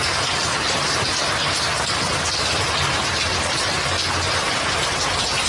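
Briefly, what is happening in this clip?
Steady rain falling.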